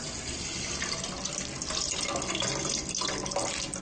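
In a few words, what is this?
pouring milk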